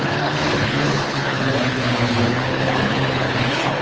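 Four-cylinder demolition derby cars' engines running hard at high revs, a loud steady drone as the cars push and ram each other.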